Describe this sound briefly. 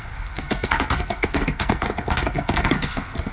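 Typing on a computer keyboard: a few single key clicks.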